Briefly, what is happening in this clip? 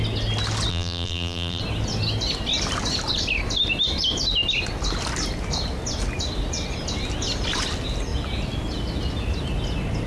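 Small songbirds chirping and singing throughout.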